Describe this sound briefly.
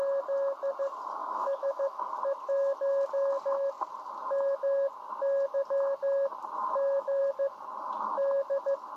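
Morse code (CW) received on a ham radio transceiver and heard through its speaker: one steady tone keyed on and off in dots and dashes, over a constant hiss of band noise.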